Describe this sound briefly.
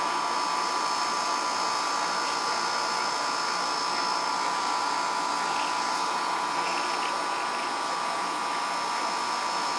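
Portable air conditioner's compressor running, a steady hum with several steady whining tones, while the system is being charged with R-410A refrigerant.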